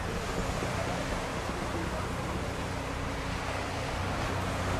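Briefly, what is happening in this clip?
Steady beach ambience of wind and surf.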